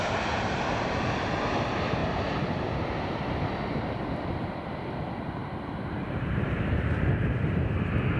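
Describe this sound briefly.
Boeing 737-800 on landing approach, its CFM56 turbofans whining and rushing as it flies past.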